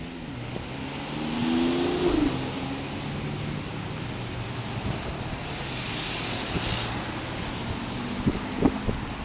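Cars driving through an intersection close by. One car's engine revs up as it pulls away about one and a half seconds in, and tyre noise swells later as cars pass near. A few sharp knocks come near the end.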